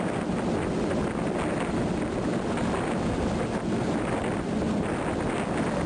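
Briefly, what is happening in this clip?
Steady wind rushing over the microphone from the window of a moving train, over the even rumble of the passenger carriages running along the track.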